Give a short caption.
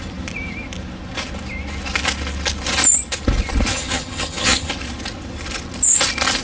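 House sparrows hopping and pecking at sunflower seed among dry leaves: a run of small irregular crackles and rustles of leaves and seed hulls.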